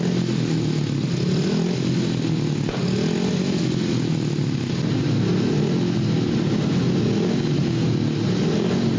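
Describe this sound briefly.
Speedway motorcycles' single-cylinder engines running, a loud, steady din with no break.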